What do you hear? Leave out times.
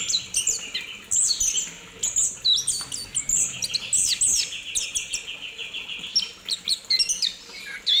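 Chestnut-capped thrush singing continuously.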